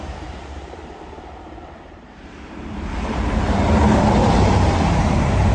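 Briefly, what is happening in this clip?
Two passenger trains passing through the station at speed, one after the other.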